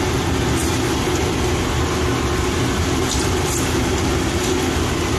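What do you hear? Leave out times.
Saba bananas frying in olive oil in a pan: a steady sizzle with a few faint pops.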